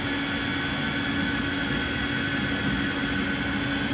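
Fadal 914 vertical machining center running under power: a steady mechanical hum with a fainter high whine, and one short sharp click near the end.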